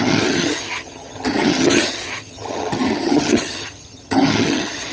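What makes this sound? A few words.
grain scooping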